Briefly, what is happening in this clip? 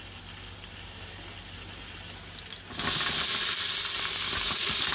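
A low steady hum with a few light clicks.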